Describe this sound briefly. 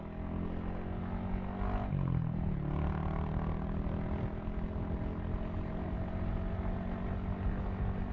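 Yamaha XSR155's single-cylinder four-stroke engine running under way, with heavy wind rush on a helmet-mounted camera.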